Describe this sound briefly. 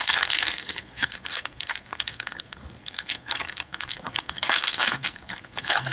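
Foil wrapper of a trading-card pack crinkling and tearing as it is pulled open by hand, in several bursts with short pauses between.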